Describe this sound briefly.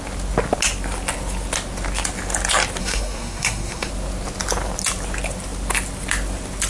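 Kanzler Singles sausages being bitten and chewed close to a lapel microphone.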